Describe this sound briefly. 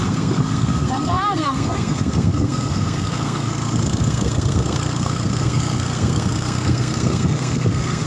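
Vehicle engine running steadily, heard from on board while riding along a paved road, with road and wind noise.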